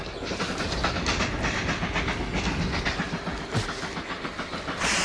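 A loud, rough rumble full of rattles and clicks right after a Ford Focus crashes into a concrete block at 120 mph, with a brighter hiss taking over near the end.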